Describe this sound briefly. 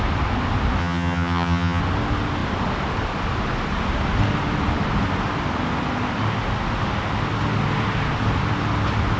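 Steady road traffic noise from passing cars, a continuous low rumble with no single event standing out.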